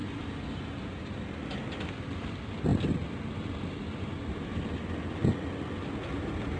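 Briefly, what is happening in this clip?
Steady road and engine noise heard inside a moving car, a low rumble with a few short knocks.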